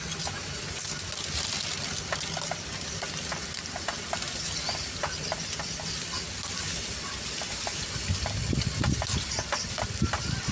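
Metal spoon clinking and scraping against a stainless steel bowl of sliced vegetables, in scattered, irregular light clicks. Near the end come a few louder low thumps and a rumble.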